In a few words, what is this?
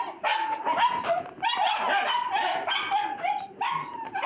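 puppies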